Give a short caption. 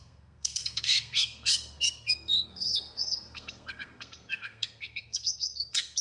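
Long-tailed shrike (cendet mabung) singing loudly in bursts of rapid, high chattering notes, with short pauses between bursts.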